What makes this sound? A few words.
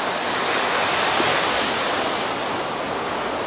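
ocean waves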